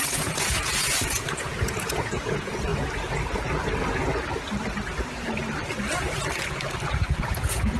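Shallow rocky creek trickling, its water low in autumn. A few sharp clicks in the first second or so, and low bumps near the end.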